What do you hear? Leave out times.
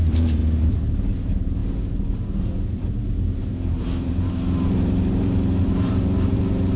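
Dirt-track stock car's engine heard from inside the car, running under light throttle.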